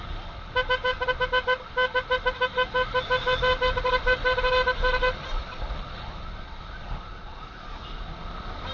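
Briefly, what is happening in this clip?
Steady wind and engine rumble from a motorcycle riding through traffic.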